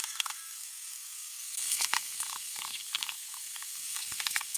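Light clattering and knocking of wooden form strips being worked loose and pulled off freshly cured concrete bases, in a few scattered bursts of small clicks.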